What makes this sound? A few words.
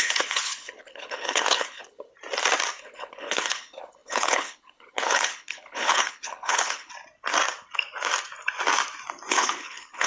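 ice chewing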